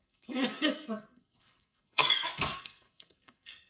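A woman coughing in two fits, the first about half a second in and a louder one about two seconds in: she has choked on persimmon juice.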